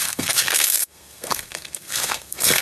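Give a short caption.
Hands squeezing a sponge soaked in green liquid slime, in several loud wet bursts.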